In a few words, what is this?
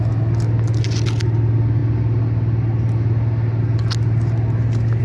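mechanical hum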